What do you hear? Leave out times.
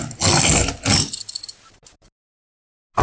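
Handling noises from a small die-cast toy vehicle and its cardboard packaging: knocks, taps and scrapes come in short bursts with silent gaps between them.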